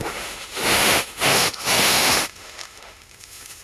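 A cat's tongue rasping over another cat's fur in grooming licks: four strokes in the first two and a half seconds, the middle two loudest.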